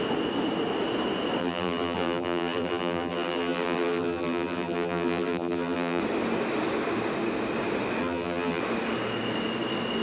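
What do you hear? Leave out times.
R160 subway train pulling into an underground station, its wheels rumbling steadily on the rails, with thin, steady high-pitched whining tones over the top.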